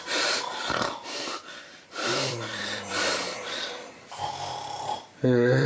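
A man's voice doing exaggerated, mock snoring: hissing breaths, then two low, buzzing snores in the second half.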